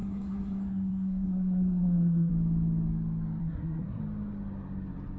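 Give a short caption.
GMC Syclone's turbocharged engine pulling the truck along, heard from inside the cab, with road rumble underneath.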